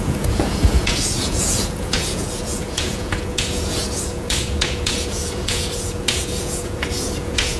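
Chalk writing on a chalkboard: faint, irregular sharp taps of the chalk striking the board, with short scratchy strokes between them.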